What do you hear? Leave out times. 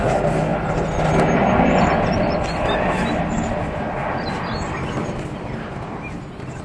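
Birds chirping over a steady background hiss.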